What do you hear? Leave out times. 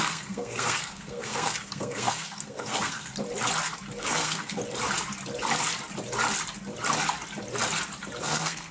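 Consul CWL16AB 16 kg top-load washing machine agitating a load of clothes: water sloshing and churning around the central agitator in a steady rhythm of regular strokes, the wash stage of the cycle.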